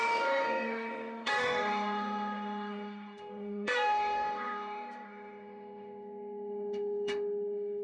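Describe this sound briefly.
Church bells of a five-bell concerto tuned in A-flat (Giorgio Pruneri, 1907), heard close up from inside the bell chamber.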